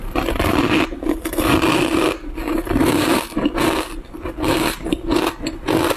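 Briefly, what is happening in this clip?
Close-miked crunching and chewing as a person bites into a crumbly green powder-coated block, with many short, crisp crunches one after another.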